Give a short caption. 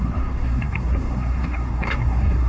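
Metal hand tools clinking against each other and a metal tool tray.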